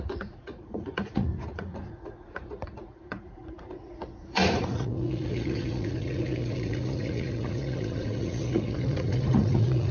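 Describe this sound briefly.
Brastemp Baby Mondial top-loading washing machine: irregular small knocks and water sounds.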